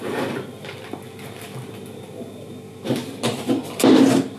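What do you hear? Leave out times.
Potting compost being scooped by hand and dropped into a square plastic plant pot, with dry rustling and scraping and a few sharp knocks of hands and pot against the plastic trays and table.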